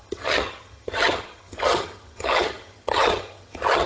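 A hand rubbing across cardboard card boxes in regular rasping strokes, six in about four seconds.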